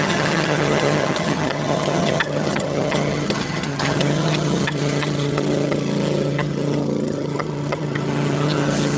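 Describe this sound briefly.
Wooden pestle pounding fresh herbs in a wooden mortar, a series of irregular knocks.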